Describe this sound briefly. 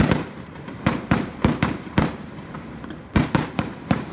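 Aerial fireworks display.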